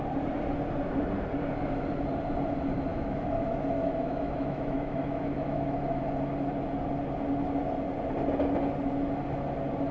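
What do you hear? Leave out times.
JR East E231-1000 series commuter train running, heard at the steel gangway plates between cars: steady electric tones from its updated later-type Hitachi IGBT-VVVF inverter and traction motors over rail rumble.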